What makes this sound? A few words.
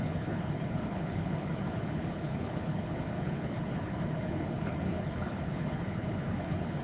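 cooking utensils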